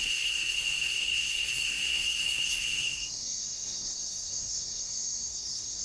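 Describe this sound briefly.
Rainforest insect chorus. First comes a steady, high daytime drone of insects with one dominant pitch.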